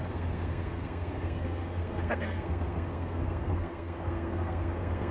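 Semi-truck's diesel engine idling, a steady low hum.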